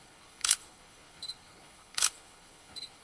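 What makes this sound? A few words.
camera shutter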